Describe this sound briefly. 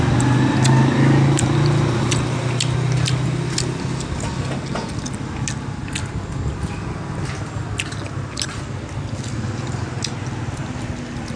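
Close-up chewing and biting while eating fish by hand.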